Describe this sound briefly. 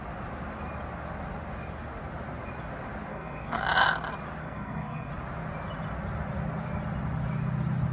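Wild songbirds singing.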